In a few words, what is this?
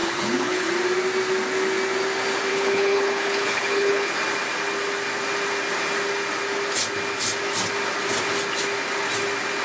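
vacuum cleaner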